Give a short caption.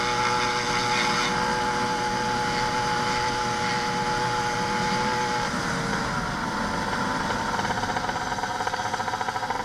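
YD 100 two-stroke motorized-bicycle engine with a big expansion pipe, running.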